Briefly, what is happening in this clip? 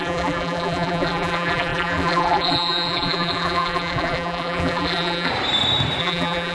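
Volleyball hall ambience: volleyballs being struck and bouncing on a hardwood court amid the steady chatter and calls of players and spectators.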